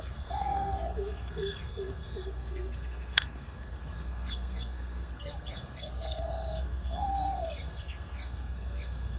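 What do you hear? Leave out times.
Wild birds chirping and calling.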